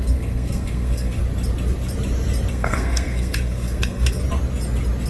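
A few faint clicks from a BlackBerry 8703's scroll wheel and keys as its menus are navigated: a short rustle about two and a half seconds in, then about four sharp clicks over the next second and a half, over a low steady hum.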